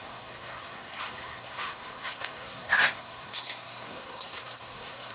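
A small three-legged spaniel's claws clicking on tile steps as it shifts about, a few scattered clicks with one sharper one about three seconds in and a quicker run of light clicks near the end.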